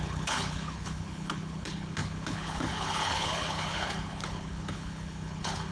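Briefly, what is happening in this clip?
Roofing job-site sounds: a steady engine hum, with sharp knocks and clicks from the crew working on the roof.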